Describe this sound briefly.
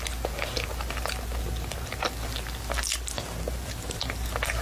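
Close-miked biting and chewing of a flaky egg-yolk pastry, with many small crackles from the pastry layers. A few short louder bursts stand out.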